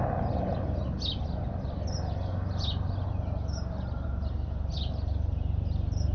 20171123_0603-0612 arrivée des hélicos de tourisme CILAOS
Mais là c'est le ballet d'ouverture pour le réveil.
23 November, ~06:00